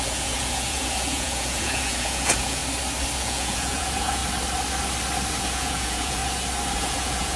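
Steady low rumble of a vehicle's engine and tyres, heard from inside the cabin while driving. One faint click comes about two and a half seconds in.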